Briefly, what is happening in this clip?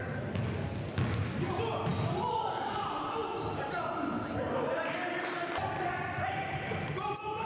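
Game sound of indoor basketball: the ball bouncing on the hardwood floor and players' voices calling out, echoing around the gymnasium.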